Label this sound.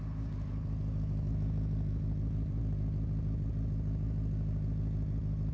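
motorcycle engine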